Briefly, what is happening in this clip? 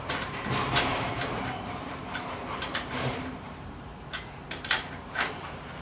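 Small metal clicks and taps of an adjustable wrench being set on and turned on a bicycle V-brake's cable anchor bolt, with light rustling of the brake cable. The clicks come irregularly.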